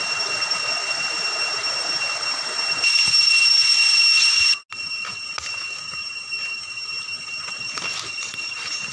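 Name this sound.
stream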